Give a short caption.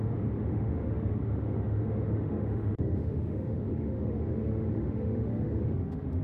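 Steady low rumble of a car's engine and tyres on the road, heard from inside the moving car.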